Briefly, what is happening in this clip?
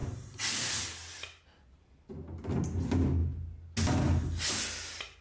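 Pneumatic pop rivet gun setting two pop rivets through an aluminium panel, each rivet a pair of loud air hisses.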